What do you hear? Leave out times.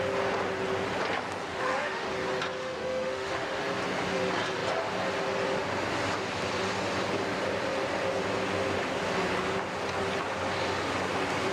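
Heavy hydraulic demolition excavators working: a steady diesel engine drone with a hydraulic whine held at two steady pitches, and scattered sharp cracks and clatter of concrete rubble being broken and falling.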